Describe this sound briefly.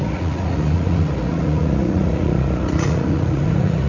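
Street traffic: motor scooter and car engines running past close by, a steady low rumble.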